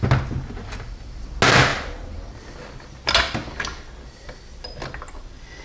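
Hand tools and engine parts clanking on a metal workbench. There are three sharp knocks, the middle one loudest with a short ring, and lighter clicks between them.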